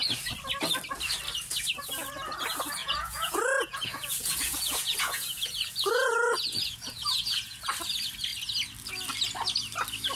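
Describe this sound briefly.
A flock of chickens clucking and calling, with four loud, short, rising calls standing out and stretches of quick, repeated clucking.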